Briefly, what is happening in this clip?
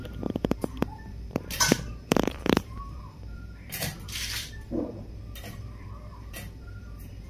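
A whole fish being scaled against the curved blade of a bonti: short rasping scrapes as scales come away.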